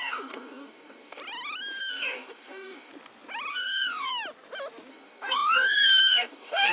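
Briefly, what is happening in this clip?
Three-day-old newborn puppies crying.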